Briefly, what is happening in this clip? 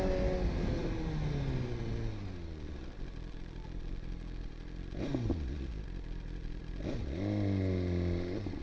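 2018 BMW S1000RR's inline-four engine pulling away at low speed.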